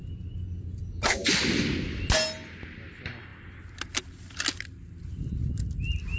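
Two rifle shots about a second apart, the first followed by a long echo. A couple of seconds later come a few light metallic clicks of a bolt being worked. A bird chirps several times near the end.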